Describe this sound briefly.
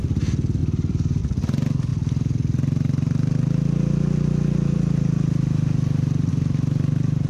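A 2016 Honda Rubicon ATV's engine running steadily at low speed as it crawls through shallow muddy water.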